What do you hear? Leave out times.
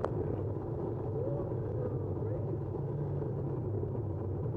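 Steady wind rush on the microphone and tyre noise from a road bike rolling down a paved road.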